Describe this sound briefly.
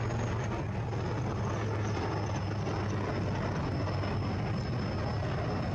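HAL Light Combat Helicopter flying a display pass, its twin-turboshaft engines and rotor running loud and steady. A low rotor thrum carries a thin, steady high whine above it.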